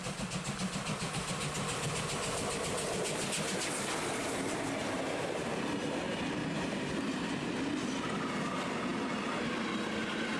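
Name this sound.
steam locomotive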